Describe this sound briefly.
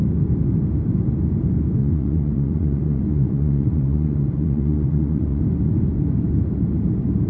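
Steady low rumble of engine and airflow noise heard inside the passenger cabin of a Boeing 737-800 airliner, even throughout with no changes.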